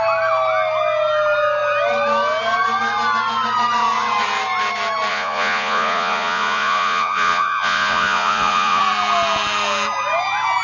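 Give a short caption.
Several fire trucks' sirens sounding at once, wailing and yelping with their pitches rising and falling across each other in a dense tangle.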